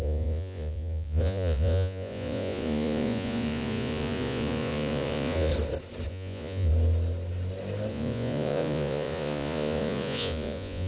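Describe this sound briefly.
Opel Monza GSE's straight-six engine heard from inside the cabin as the car pulls through the gears on a road test of its Getrag 265 gearbox.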